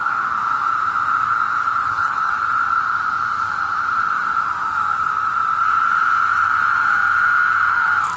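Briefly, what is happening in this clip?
A dense chorus of 17-year periodical cicadas: a loud, steady droning hum.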